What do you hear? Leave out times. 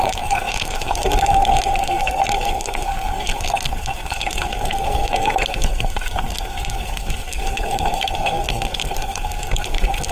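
Muffled underwater sound.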